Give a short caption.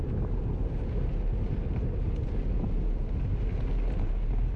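Steady low wind rumble on a handlebar-mounted action camera's microphone while riding a gravel bike, mixed with tyre noise on a packed dirt path.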